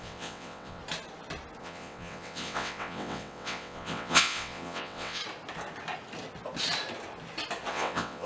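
A steel microwave wall mounting plate clinking and scraping against the wall as it is handled and moved into position: irregular light metal knocks, with the sharpest click about halfway through and a busier run of knocks near the end.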